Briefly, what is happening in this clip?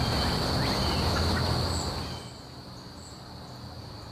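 Outdoor ambience.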